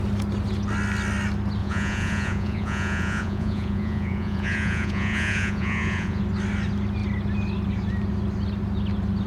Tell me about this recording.
pleasantly oscillating low frequency idle of a sightseeing boat at the other side of the river. crows crying out over the trees. runners passing by.